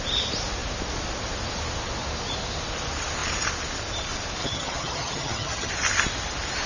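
Footsteps crunching through dry fallen leaf litter, with louder crackles about three and a half seconds in and again near the end, over a low steady rumble on the phone's microphone.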